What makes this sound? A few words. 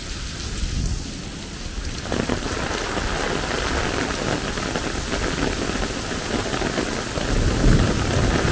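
rain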